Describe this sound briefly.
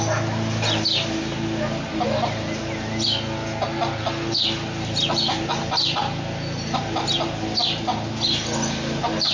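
Chicken clucking in short runs, with small birds giving sharp, falling chirps many times over, above a steady low hum.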